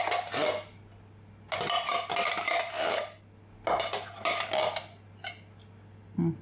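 Metal spoon scraping and clinking against the inside of an opened tin of custard, in three main bouts of a second or so each, with a few fainter clicks after.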